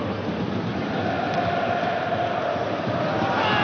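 Pitch-side ambience of a football match in an empty stadium: a steady hiss of open-air atmosphere with a faint held tone, growing a little louder near the end.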